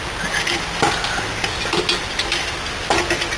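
A few sharp clicks and knocks, the three loudest about a second apart, over a steady background hiss.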